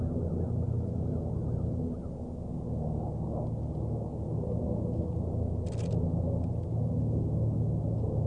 Warren Landing Rd, Garrison, NY, USA - Tidal Wetland, Hudson River Estuary
Soundscape recorded at the Constitution Marsh Audubon Center and Sanctuary trail located on the east side of the Hudson River.
This tidal marsh is a vital natural habitat for many species of wildlife and is a significant coastal fish habitat and a New York State bird conservation area.